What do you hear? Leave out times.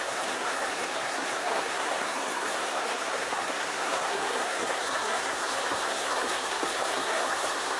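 Shallow river flowing over stones in a rocky riffle: a steady, even rush and babble of water.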